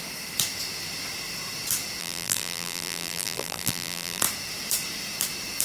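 A fingernail flicking the powder-coated head of a homemade strike-anywhere match, about ten sharp clicks at uneven intervals, some fainter than others. The match does not catch.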